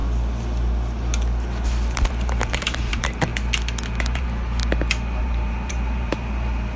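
Steady low hum of an air conditioner, with a cluster of light clicks and taps from handling between about one and five seconds in.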